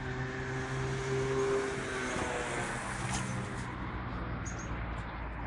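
A motor vehicle's engine hum that swells to its loudest about one and a half seconds in, its pitch dropping as it fades again.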